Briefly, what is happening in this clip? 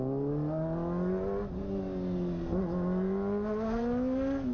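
Honda CBR600RR's inline-four engine through a Yoshimura exhaust while riding, its pitch climbing and falling as the bike accelerates and changes gear.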